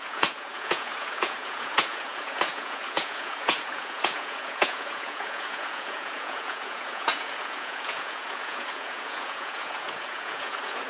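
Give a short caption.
Steady rush of running water from a stream.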